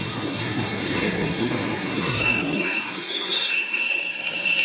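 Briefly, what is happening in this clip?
Freight train's cars (tank cars, a boxcar and centerbeam flatcars) rolling past over a steady rumble, their steel wheels squealing in high thin tones that come and go.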